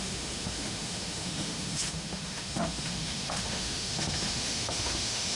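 Footsteps of a person walking, about one every three-quarters of a second from about one and a half seconds in, over a steady hiss.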